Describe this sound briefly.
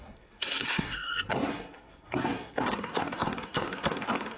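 Rapid pistol fire on a practical shooting course: dozens of shots, mostly in quick pairs, in bursts separated by brief pauses as the shooter moves between positions. Now and then a struck steel target rings with a short metallic ding.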